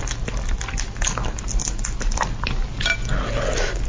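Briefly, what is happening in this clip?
Close-up crackling and cracking of spicy crayfish shells being pulled apart by hand, with chewing in between.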